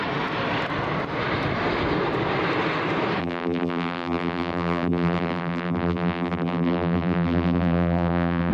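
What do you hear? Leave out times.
Formation of Aermacchi MB-339 jet trainers passing overhead.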